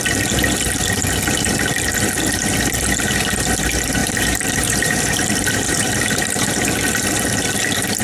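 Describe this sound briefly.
Aquarium water bubbling steadily, with a constant fizz and crackle of small bursting bubbles from the tank's air bubbler and filter.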